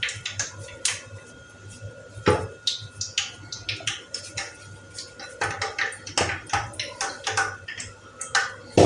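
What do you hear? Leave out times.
Hands squeezing and rolling moist mashed-potato mixture into balls.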